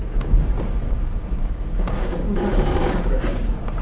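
Handling noise from a hand-held microphone being passed to an audience member: a low rumble with scattered knocks and clicks, and a louder rustle about two seconds in.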